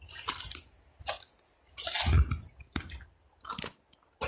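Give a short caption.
Footsteps crunching and knocking on dry river stones and gravel: an irregular run of short crunches and clicks with brief gaps between.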